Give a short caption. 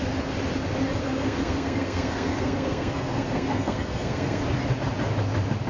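BNSF freight train of intermodal container and trailer cars passing at speed, with a steady rumble and rattle of steel wheels on the rails.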